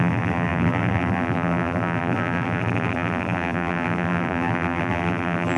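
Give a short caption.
Loaded heavy cargo truck's diesel engine pulling steadily up a steep hairpin bend.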